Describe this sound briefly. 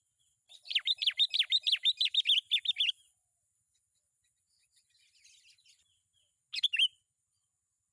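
Sooty-headed bulbul (kutilang) calling loudly.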